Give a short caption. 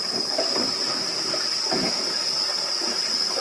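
A steady, high-pitched buzz holding one pitch throughout, over faint, irregular background noise.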